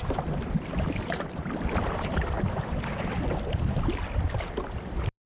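Wind-driven chop splashing and slapping against the bow of a moving kayak, with wind buffeting the microphone. The sound breaks off abruptly near the end.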